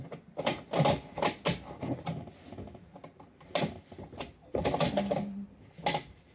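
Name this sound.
knocks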